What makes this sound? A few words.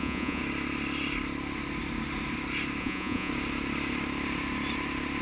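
vehicle engine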